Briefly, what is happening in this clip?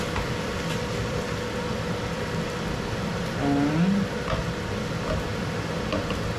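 Glutinous rice being stirred into a caramelized coconut-milk and sugar mixture in a hot pan for biko: a steady sizzling hiss over a steady hum.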